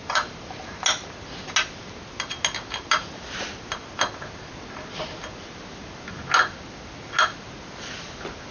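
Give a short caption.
Irregular sharp metallic clicks and taps of a hex key and M6 screws against the extruded metal profiles at the corner of a projection-screen frame as the corner screws are fitted and tightened by hand.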